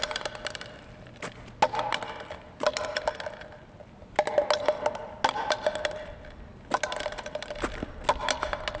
Schloßbezirk, Karlsruhe, Germany - Walz fuer ein Plastik
the empty terrasse of the Schlosscafe where one plastic cup is dancing in the wind.